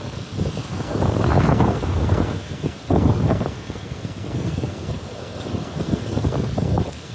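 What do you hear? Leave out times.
Typhoon-force wind gusting hard, buffeting the phone's microphone.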